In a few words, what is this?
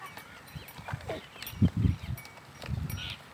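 goat flock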